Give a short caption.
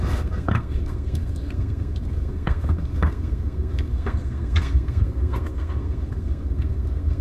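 Handling noises from a plastic gear-oil bottle squeezed into a transaxle fill hole: scattered clicks, knocks and scrapes.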